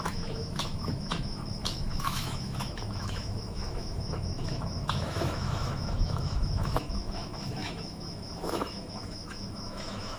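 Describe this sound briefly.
Eating by hand: chewing, mouth sounds and fingers mixing rice against metal plates, heard as scattered small clicks, over a steady high trill of crickets.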